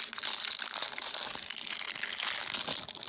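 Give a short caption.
Printed foil-and-plastic packets of mosquito repellent patches crinkling and crackling continuously as they are handled and opened by hand.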